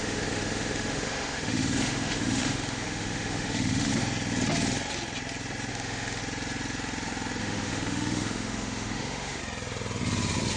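Mini excavator engine running steadily while its bucket breaks up concrete paving, with short louder bursts of scraping and knocking as the bucket digs into the broken slabs about one and a half seconds in, again around three and a half to four and a half seconds in, and near the end.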